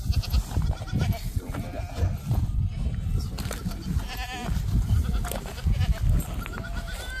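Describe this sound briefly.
A flock of goats and sheep bleating, many separate quavering calls one after another, over a steady low rumble.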